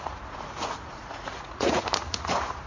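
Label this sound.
footsteps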